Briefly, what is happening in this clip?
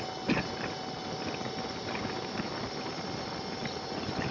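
Motorcycle at freeway speed heard through a low-mounted dashcam: steady wind and road rush with irregular knocks and rattles from buffeting, under a constant thin high tone.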